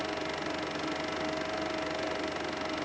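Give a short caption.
Cine film projector running: a steady mechanical whir with a constant humming tone.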